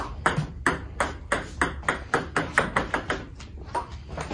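Table tennis ball struck by a paddle faced with Xiom Omega VII China tacky rubber and bouncing on the table: a quick series of sharp clicks, about four a second.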